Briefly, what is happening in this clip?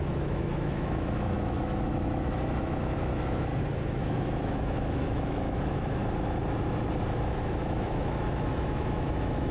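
Royal Enfield Meteor 350's 349 cc single-cylinder engine and exhaust running at a steady cruise, heard from the rider's seat.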